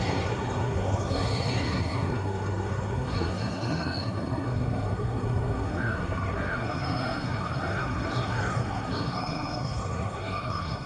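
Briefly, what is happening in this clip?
Distant train's wheels squealing on curved track: steady high-pitched squeal tones over a low rumble, slowly fading away.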